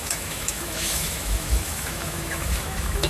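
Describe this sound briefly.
Fish curry simmering in a metal kadai over a wood fire: a steady bubbling hiss. A few sharp clinks of the metal spatula against the pan as it is stirred.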